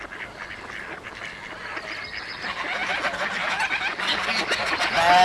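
A flock of gulls calling, many short overlapping calls growing louder, with one loud call near the end before the sound cuts off suddenly.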